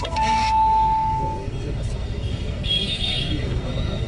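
Street noise of voices and traffic, with a steady horn-like tone lasting about a second from about half a second in, and a shorter, higher beep about three seconds in.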